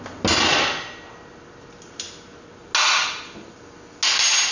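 Steel hand tools clanking against metal: three sharp metallic clanks, each ringing out briefly.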